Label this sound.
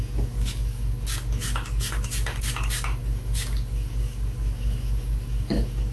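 handling noise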